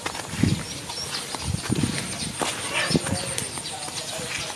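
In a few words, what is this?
footsteps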